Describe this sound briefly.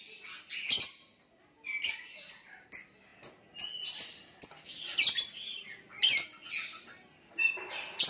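Lovebird calling: repeated short, shrill chirps.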